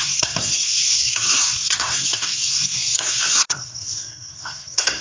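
Sliced onions sizzling in hot ghee while a steel ladle stirs them, scraping against the metal pot, as they start to turn light brown. The sizzle drops off suddenly about three and a half seconds in, leaving a quieter fry with a couple more scrapes.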